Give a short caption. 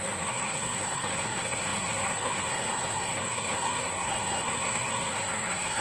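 Boutelje Honey Auger running steadily as it grinds crystallised honey: a constant machine hum with a thin, high, unchanging whine.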